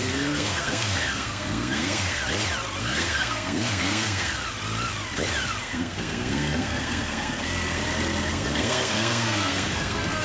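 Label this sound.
motorcycle engine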